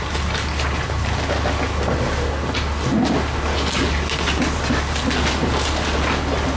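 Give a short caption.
Thin Bible pages being turned and leafed through, as scattered soft rustles and small clicks.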